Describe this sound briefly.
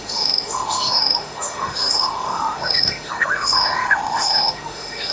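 Chirping insects.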